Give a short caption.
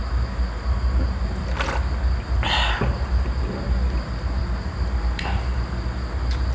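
A thin plastic water bottle crinkling as a man drinks from it.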